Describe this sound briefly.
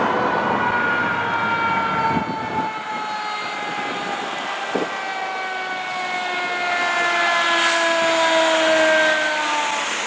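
Fire apparatus sirens.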